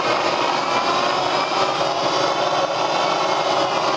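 Bridgeport Series 1 two-horsepower variable-speed milling head running under power: a steady motor-and-drive whine whose pitch drifts slightly as the speed is dialled. It runs smoothly, with none of the clacking usually heard from the variable-speed drive.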